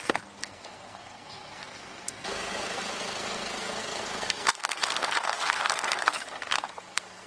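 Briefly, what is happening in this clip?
Car tyre rolling slowly over plastic toys and crushing them, with the car's engine running at idle: about five clusters of sharp cracking and snapping of breaking plastic over steady engine noise.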